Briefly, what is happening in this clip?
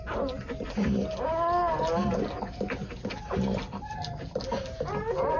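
Newborn Doberman puppies crying: short, high squeals that rise and fall, several times over.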